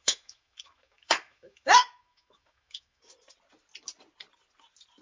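Pet dog barking three short times, begging for food at the table.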